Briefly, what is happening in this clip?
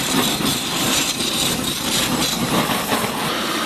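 Pork intestines (gopchang) sizzling as they cook, a steady hiss dotted with small crackles.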